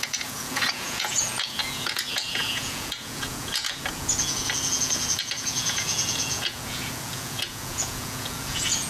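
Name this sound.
wrench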